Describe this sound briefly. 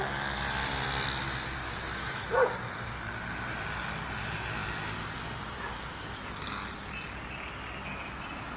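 Steady road traffic on a wet highway.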